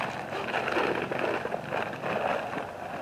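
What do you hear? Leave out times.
Plastic feed bags rustling and chicken feed being poured into a galvanized metal feeder.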